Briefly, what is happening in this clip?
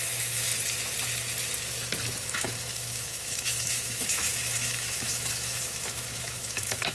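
Green onions sizzling in a hot frying pan, a steady sizzle that eases off slowly, with a few light clicks of handling in the pan.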